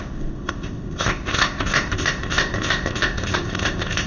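Tarot cards being shuffled by hand: a quick run of crisp card clicks and snaps, several a second, starting about a second in.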